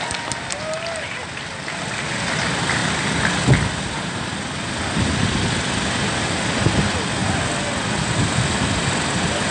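Din of a large street-rally crowd: many voices blended into a steady murmur over street rumble. A sharp thump, the loudest sound, comes about four seconds in, and a smaller one follows near seven seconds.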